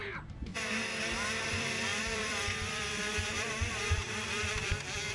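Youth motocross bike engines running hard in a close pack, heard from a rider's own bike, their pitch wavering as the throttles work. It comes in suddenly after a brief moment of children's shouting.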